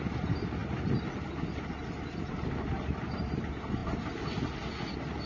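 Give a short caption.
Hyundai crawler excavator's diesel engine running steadily as the machine works, a continuous low rumble.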